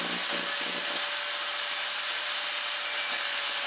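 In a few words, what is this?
vacuum motor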